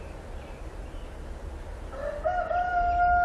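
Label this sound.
rooster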